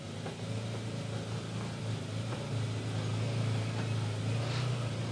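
Can-Am Maverick Trail side-by-side's V-twin engine running at low revs while crawling slowly over rocks: a steady low hum that rises a little partway through, with a few faint knocks.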